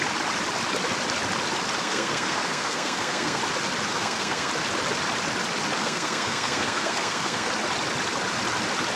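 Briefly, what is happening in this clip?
Small, shallow natural stream running over a little cascade: a steady, unbroken rush of flowing water with no pauses.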